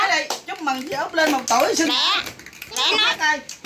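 Young children's high-pitched voices in short, unworded stretches, rising and falling in pitch.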